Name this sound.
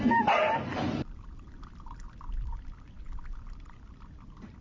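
dog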